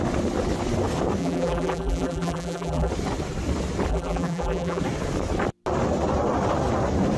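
Wind buffeting the microphone over the rush of water along a moving ferry's hull. The sound cuts out for an instant about five and a half seconds in.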